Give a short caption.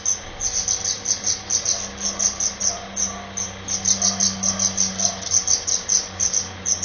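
Black redstart nestlings begging.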